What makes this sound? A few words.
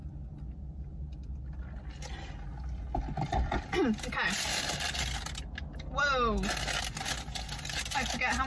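paper wrapper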